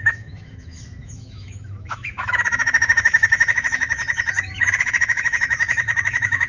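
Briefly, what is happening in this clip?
White-crested laughingthrush singing.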